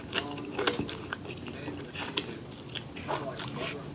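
Close-up mouth sounds of a person eating creamy chicken Alfredo pasta: taking in a forkful of noodles and chewing, with wet smacks and clicks. A sharp click about a second in is the loudest.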